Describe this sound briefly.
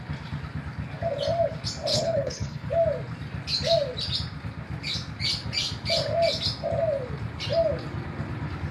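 Caged spotted dove (Kelantan derkuku) cooing in short, slightly falling notes, phrase after phrase in small groups. Higher chirps from other small birds come in bursts between the phrases.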